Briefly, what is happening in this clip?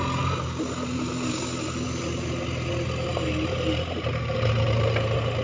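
JCB backhoe loader's diesel engine running and revving up in several long swells as it works the loader bucket, with short bursts of crushed stone pouring into the tractor trolley.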